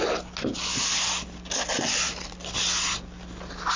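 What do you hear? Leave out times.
Paper towel wiped and rubbed across a plastic cutting mat in repeated rasping strokes, cleaning up drilling dust, with a few dull knocks on the bench.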